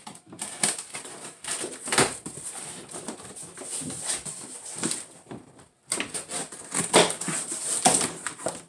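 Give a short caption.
Cardboard being handled: a boxed kit sliding and scraping out of a cardboard shipping carton.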